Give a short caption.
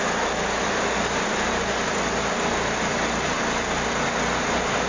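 Portable bandsaw mill running steadily, its engine driving the band blade with a constant drone.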